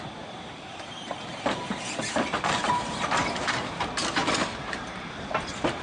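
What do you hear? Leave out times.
Narrow-gauge forest railway train on the move.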